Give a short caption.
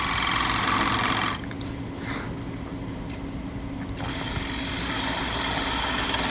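Wood lathe running while a gouge cuts the spinning foot of a dry walnut bowl, a steady cutting hiss over the motor hum.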